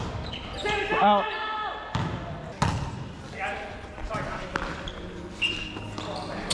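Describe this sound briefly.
Indoor volleyball play on a hardwood gym floor: sharp slaps of hands and arms hitting the volleyball and the ball bouncing on the floor, echoing in the large hall, while players call out and talk throughout.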